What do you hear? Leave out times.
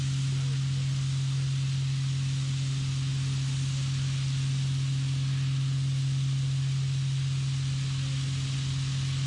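Ultra-high-pressure water-jetting equipment running steadily: a constant low drone with an even hiss over it.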